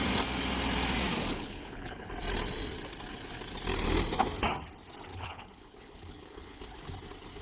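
Small dump truck's engine running while the tipper bed rises to dump a load of earth. The engine is louder for the first second and a half, then runs more quietly, with a few short knocks about four to five seconds in.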